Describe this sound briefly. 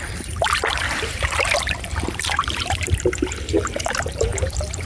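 Water trickling and splashing as a person wades chest-deep and pulls a gill net up out of the water by hand. Scattered small splashes and drips.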